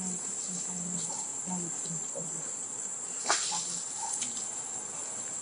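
Insect chorus in forest: a steady high-pitched drone, with a sharp click about three seconds in.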